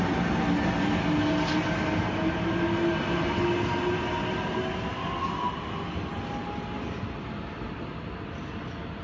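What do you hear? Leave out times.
Taiwan Railway electric multiple unit commuter train pulling out of the station. Its traction motors whine up in pitch as it gathers speed over the steady rumble of the wheels.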